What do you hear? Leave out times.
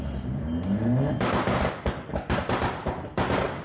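Car engine revved hard and held at high revs in long bursts, its exhaust firing a rapid, continuous crackle of bangs like machine-gun fire.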